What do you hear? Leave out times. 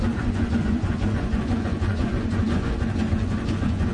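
Narrow-gauge railroad car moving along the track, a steady low rumble with continuous rattling, heard from inside the car at its open doorway.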